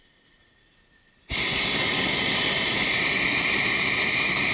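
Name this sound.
balloon burner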